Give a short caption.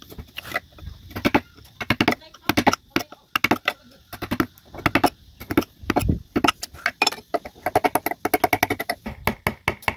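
Hand-pushed carving gouge cutting into wood: a fast, irregular run of sharp clicks and small cracks as the blade slices through the grain and chips break away.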